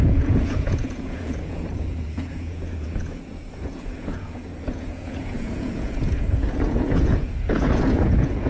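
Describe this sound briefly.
Wind rushing over the microphone, with a mountain bike's tyres rolling fast over dirt and loose gravel and the bike rattling over bumps.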